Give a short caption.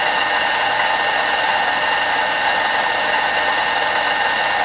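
Milling machine running steadily: an even motor-and-spindle whir with a few constant whining tones.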